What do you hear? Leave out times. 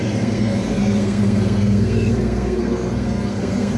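Road traffic running along a busy street, a steady rumble of engines and tyres that swells as heavier vehicles pass.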